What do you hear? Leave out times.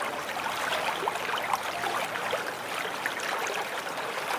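Small waterfall running steadily: a continuous splashing, trickling rush of falling water.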